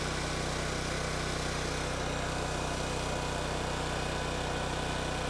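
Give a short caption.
Black Max 7000-watt portable generator's gasoline engine running steadily at constant speed, an even, unchanging hum.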